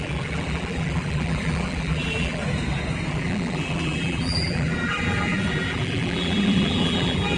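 Steady road-traffic and vehicle noise with faint, short horn toots now and then.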